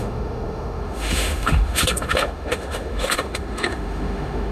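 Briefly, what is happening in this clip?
Rustling and a handful of sharp clicks from someone moving about in a parked car's cabin, handling things at the console.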